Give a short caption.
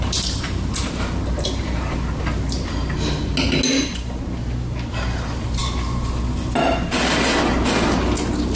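Forks and knives clinking and scraping on plates as food is cut, a string of separate clinks and scrapes.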